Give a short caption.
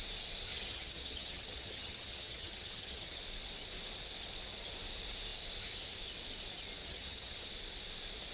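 Autumn chorus of crickets.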